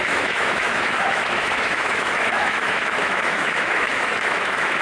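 Audience applauding, a steady, continuous clapping that builds up just before and holds loud throughout.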